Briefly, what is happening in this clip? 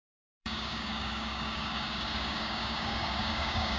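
John Deere six-cylinder diesel tractor running steadily under load while pulling a reversible plough through the soil.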